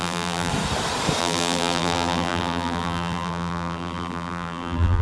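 Cars driving past over a level crossing close by: engine and tyre noise that rises and then eases as they go by, with a low thud near the end.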